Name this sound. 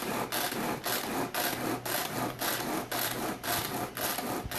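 food chopper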